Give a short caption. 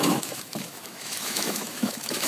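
Plastic flower sleeves crinkling and rustling as bunches of hydrangeas are handled and packed into a cardboard box, with scattered light taps and clicks.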